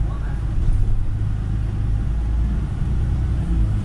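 Volvo MCV Evora single-deck bus's diesel engine running, heard from inside the passenger cabin as a steady low drone with a hum.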